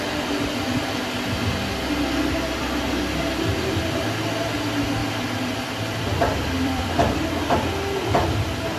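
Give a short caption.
Steady low mechanical hum of workshop machinery.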